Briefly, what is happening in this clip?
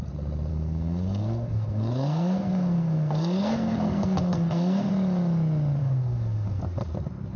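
Volvo 850 T5's turbocharged five-cylinder revved hard at a standstill, heard at the tailpipe: several long revs rising and falling.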